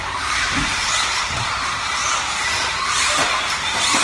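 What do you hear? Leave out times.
Team Durango DEX410 V5 1/10 electric four-wheel-drive RC buggy driving on a dirt track: the motor whines up and down with the throttle over tyres scrabbling on the dirt.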